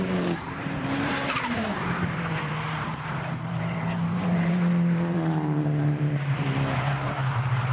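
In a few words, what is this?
race car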